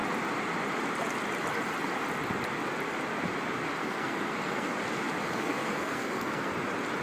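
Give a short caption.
Shallow water washing steadily over a sandy bottom, an even rush of moving water with no distinct wave breaks.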